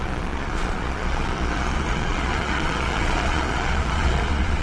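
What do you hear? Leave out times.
Road traffic passing close by: heavy trucks, cars and motorcycles running along the road.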